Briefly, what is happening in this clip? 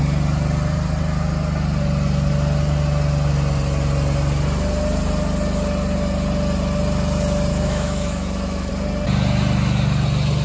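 Dingo compact tracked loader's engine running steadily as the machine works across a gravel bed, with a thin steady whine above the low engine hum. The engine note shifts a few times as the machine moves.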